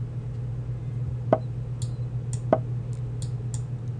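Two soft clicks about a second apart, the online chess board's move sounds as one piece is played and the reply comes back, with a few fainter mouse clicks between them over a steady low hum.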